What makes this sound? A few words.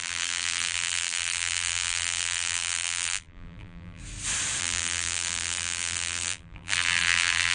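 angle grinder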